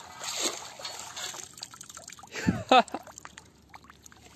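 Water draining and dripping out of a perforated stainless-steel sand scoop as it is lifted out of shallow water, ending in scattered drips. A short, louder sound comes about three seconds in.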